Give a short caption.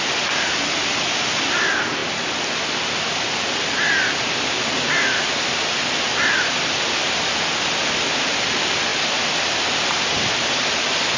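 Outdoor background: a steady, even hiss.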